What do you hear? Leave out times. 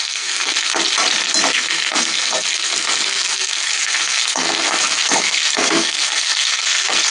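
Chopped onions, green chillies and freshly washed curry leaves sizzling in hot oil in a metal kadai, with a slotted metal spatula scraping and clinking against the pan in repeated stirring strokes.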